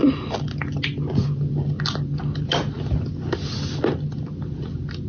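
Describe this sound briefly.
A child eating a Juicy Drop Pop hard-candy lollipop up close: wet chewing and sucking mouth sounds with scattered sharp clicks and crunches, over a steady low hum.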